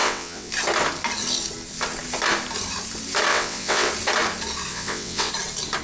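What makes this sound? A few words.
spoon stirring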